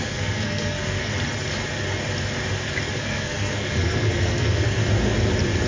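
Water poured in a thin stream from a plastic jug into a ceramic bowl, gradually filling it.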